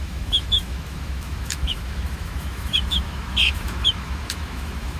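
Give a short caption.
Young chickens peeping: short, high, falling chirps, often in quick pairs, scattered through.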